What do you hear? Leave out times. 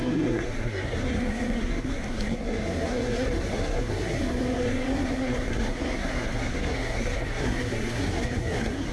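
A 1995 BMW M3's straight-six engine pulling hard under load, heard from inside the car's cabin on track.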